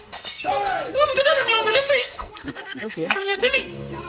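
Speech only: a man talking in a lively, pitch-swinging voice.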